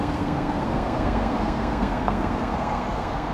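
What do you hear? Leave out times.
A city bus driving past.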